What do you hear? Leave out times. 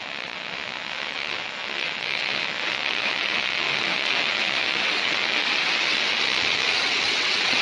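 Shallow, rocky mountain stream rushing over boulders and stones.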